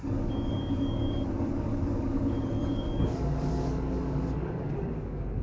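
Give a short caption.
Claas Lexion 530 combine harvester running: a steady engine drone.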